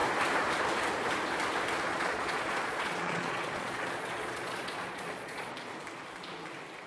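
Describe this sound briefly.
Audience applauding.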